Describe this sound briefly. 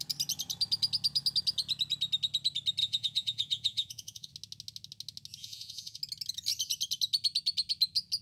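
Fischer's lovebird singing the long, rapid chattering trill known to fanciers as 'ngekek', the call used to challenge rivals and draw other lovebirds into calling.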